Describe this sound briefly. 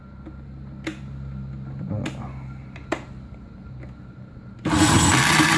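A few sharp clicks.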